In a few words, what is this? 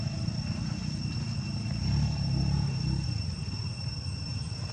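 rumble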